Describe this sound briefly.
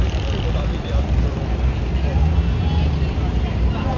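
Speech into a handheld interview microphone over a steady low rumble of street noise.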